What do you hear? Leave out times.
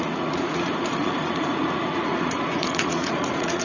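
Crinkling and rustling of a magnetic paper-doll sheet being handled.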